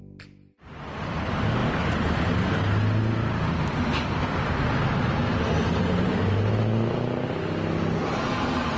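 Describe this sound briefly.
Scania R500's V8 diesel running loud through an open exhaust pipe as the truck and trailer pull through a junction and away, the engine note rising and falling with load.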